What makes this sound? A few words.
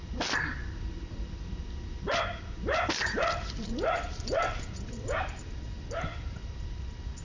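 dog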